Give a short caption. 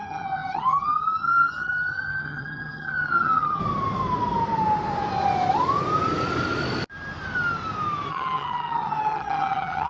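Emergency vehicle siren wailing.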